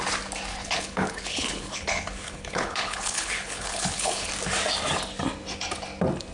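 Thin plastic packaging bag crinkling and rustling as it is handled with a cardboard box insert, with many small crackles and clicks and a sharper knock about five and a half seconds in.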